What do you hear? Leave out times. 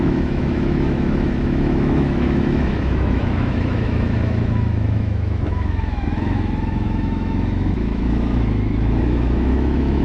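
Segway Snarler AT6 L ATV's 570 cc single-cylinder four-stroke engine running under way.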